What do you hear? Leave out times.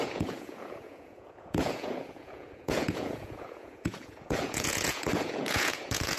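25-shot, 20 mm firework cake firing.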